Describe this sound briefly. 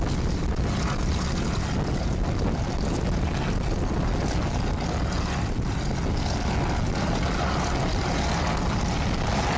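Strong wind buffeting the microphone: a loud, steady, rumbling rush that covers everything else.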